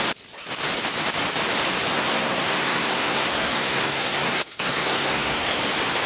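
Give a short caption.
Handheld plasma cutter cutting through a steel bracket: a steady hiss of the arc and air jet that drops out briefly a few times as the torch stops and restarts.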